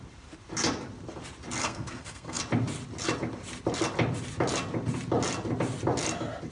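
Irregular metallic clicks and knocks of a hand wrench working a stubborn nut and bolt on a pickup's frame, several a second after about half a second in; the bolt is fighting the tool rather than breaking loose.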